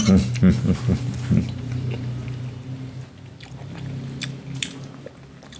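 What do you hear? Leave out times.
A man's appreciative "mmm" hums and murmurs while chewing a mouthful of food.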